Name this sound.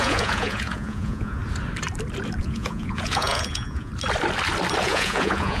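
fish splashing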